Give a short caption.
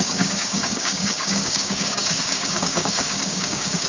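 Long Dura-Block sanding board with 80-grit paper being stroked back and forth over cured fairing compound on a plywood boat hull: a steady rasping hiss.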